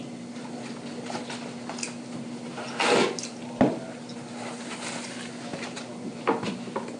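Crab legs being cracked and picked apart with utensils: scattered clicks and cracks of shell and metal, a short crunch about three seconds in and a sharp knock just after, the loudest sound, over a steady low hum.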